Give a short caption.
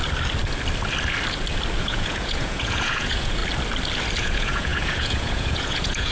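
Kayak paddle blades dipping into and pulling through the water with each stroke, giving repeated splashes and swishes over the hiss of the moving racing kayak.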